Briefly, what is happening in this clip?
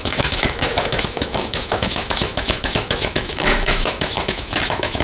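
A deck of oracle cards shuffled by hand: a dense, continuous patter of quick card snaps and slides.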